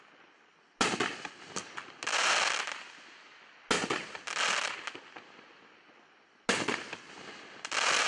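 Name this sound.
fireworks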